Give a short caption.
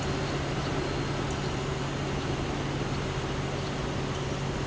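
Steady low engine hum of an idling vehicle over a wash of outdoor background noise.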